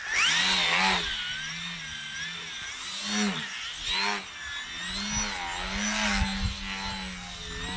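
Motor and propeller of a 32-inch Edge 540 RC aerobatic plane buzzing in flight, its pitch gliding up and down again and again, with louder swells near the start and about three seconds in.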